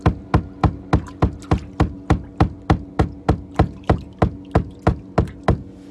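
A wooden stick pounded against the deck of a bass boat in a fast, even rhythm of about three to four knocks a second. The knocks stop about five and a half seconds in, with one last knock near the end. This is 'beating the boat' to stir up perch below.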